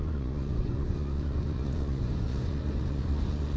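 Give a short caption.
Motorboat engine running steadily, with a low drone that grows gradually louder as the boat passes close by.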